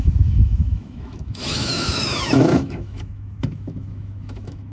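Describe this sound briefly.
Cordless drill driving screws through a jig into wooden deck boards.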